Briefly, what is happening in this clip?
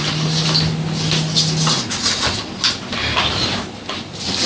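Hands handling a plastic PVC wiring tube and pieces of polystyrene foam packing: scattered small clicks, taps and rustles.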